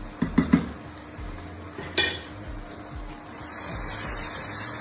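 Spice powders and onion-tomato masala sizzling in hot oil in a steel frying pan as they are stirred in, the sizzle growing louder from about three and a half seconds in. A metal spoon clinks a few times near the start and once, sharply, about two seconds in.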